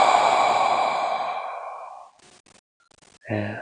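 A man's long, deep exhale, breathed out audibly and fading away over about two seconds, releasing a deep breath at the end of a qigong breathing exercise. A brief low voiced sound follows near the end.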